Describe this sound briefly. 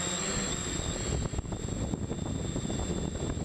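Multirotor drone's electric motors and propellers running in flight, heard from a camera on the frame: a steady buzzing hum whose pitch wavers as the throttle changes.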